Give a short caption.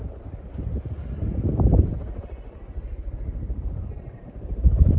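Air from a Modern Fan Company Ball ceiling fan running on medium, buffeting the microphone held close beneath the blades in several low gusts.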